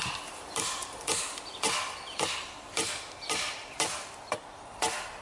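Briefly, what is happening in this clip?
Ka-Bar Becker BK2, a thick 1095 high-carbon steel knife, chopping into a branch.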